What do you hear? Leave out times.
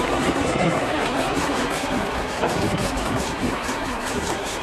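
Stiff-bristled hand brush scrubbed back and forth against a rough concrete wall in quick repeated strokes, scouring off spray paint.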